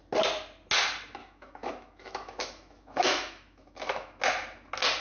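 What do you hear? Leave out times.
Thin plastic drink bottle being cut through with scissors.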